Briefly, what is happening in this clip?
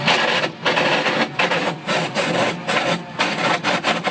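Small aircraft touching down and rolling out on a runway. Steady airflow noise.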